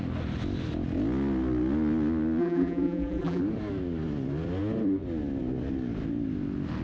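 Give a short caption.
Motocross dirt bike engine ridden hard around a track, revving up and falling back over and over as the throttle opens and closes.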